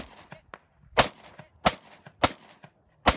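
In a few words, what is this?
rifle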